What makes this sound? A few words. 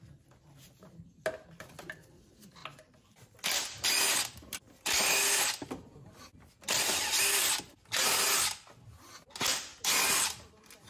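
tool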